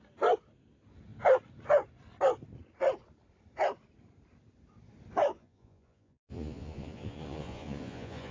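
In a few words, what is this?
dog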